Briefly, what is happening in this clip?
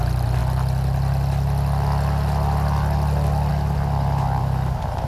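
Single-engine piston airplane engine and propeller running at taxi power, a steady low drone whose pitch shifts a few times as the power changes.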